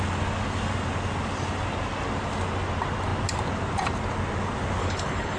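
Steady low hum of an idling vehicle engine, with two short sharp clicks half a second apart a little past halfway.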